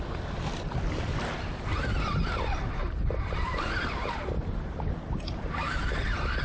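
Wind and sea noise on the microphone of a kayak on open water, with a spinning reel whirring in three stretches as line is worked against a hooked fish.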